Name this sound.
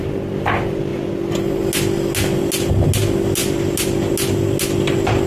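gas stove igniter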